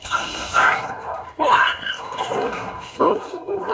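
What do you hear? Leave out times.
A dog whimpering and yelping, with some barks, in short irregular calls throughout, mixed with people's voices.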